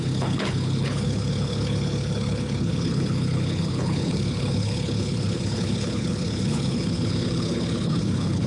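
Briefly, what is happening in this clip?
Sherp ATV's diesel engine running steadily at low revs as the vehicle creeps its big low-pressure tire over a plate of upright steel spikes, with a few sharp clicks and knocks scattered through.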